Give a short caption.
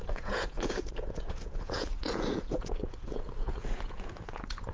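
A person eating braised pork close to a clip-on microphone: continuous biting and chewing with wet mouth and lip smacks and occasional crunchy bites.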